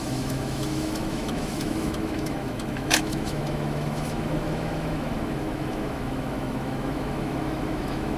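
The 5.4-litre V8 of a 2006 Ford F-150 pulling uphill under acceleration, heard from inside the cab as a steady drone whose pitch shifts up and down a little. A single sharp click sounds about three seconds in.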